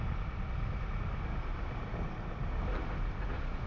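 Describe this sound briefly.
Car driving along a road: a steady low rumble of engine and road noise that swells and eases a little as it goes.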